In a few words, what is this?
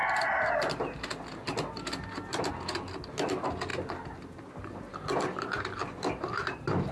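rooster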